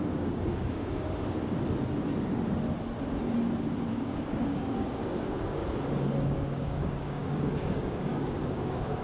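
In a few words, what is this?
roller coaster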